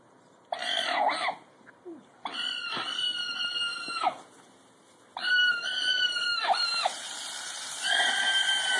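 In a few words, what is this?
alpaca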